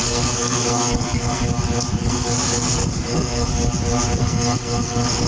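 Steady mechanical drone: a constant hum over a low rumble, unchanging throughout.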